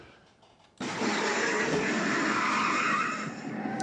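Film soundtrack of a 1968 Ford Mustang fastback doing a burnout, played back through speakers: tyres squealing with the car's engine running underneath. It starts about a second in and fades near the end.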